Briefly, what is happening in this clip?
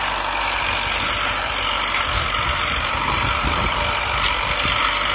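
Tractor-drawn sugar beet harvester running in the field at a distance, a steady mechanical noise that grows slightly louder as it comes nearer.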